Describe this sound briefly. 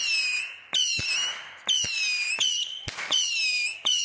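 Ground-fired consumer fireworks going off.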